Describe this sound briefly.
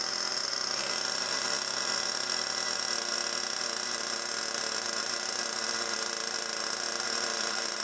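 Stock .21 nitro engine of an Exceed Madfire RC buggy being primed, with a scatter of sharp clicks and knocks.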